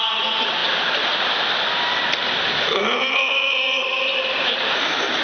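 A large arena audience laughing and applauding, a steady wash of crowd noise, with a few cheering voices rising out of it around the middle.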